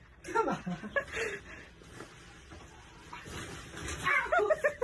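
A person's voice chuckling and laughing softly, in short bursts about a second in and again near the end.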